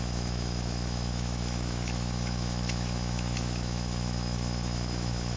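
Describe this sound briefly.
A steady mechanical hum from an engine or motor running at an even speed, with a few faint light clicks as small metal bolts are handled on the oil filter cover.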